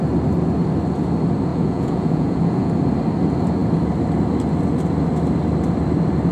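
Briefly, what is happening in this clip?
Cabin noise of an Airbus A320-family jet airliner in flight, heard at a window seat: a steady, deep drone of engines and rushing air. A faint steady high whine sits above it.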